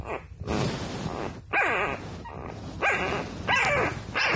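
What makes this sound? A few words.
puppy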